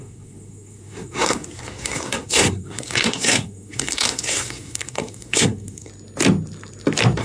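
Hands squeezing and pressing a large lump of slime mixed with foam beads, giving sticky squelches and crackling pops about twice a second from about one and a half seconds in, as trapped air bursts out of the slime.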